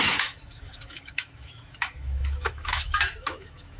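Hands working on the opened plastic and metal chassis of a BenQ projector: a short loud scrape just after the start, then scattered clicks and clinks of parts being moved while the lens unit is freed.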